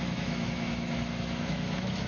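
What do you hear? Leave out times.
Sports car exhausts at low speed: a Chevrolet Corvette ZR1's supercharged V8 running as it pulls past.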